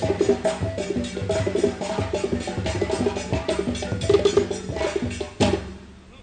Parc de la Villette, Avenue Jean Jaurès, Paris, France - Parc de la Villette 2
recorded w/ Zoom H4n